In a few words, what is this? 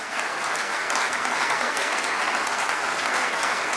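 audience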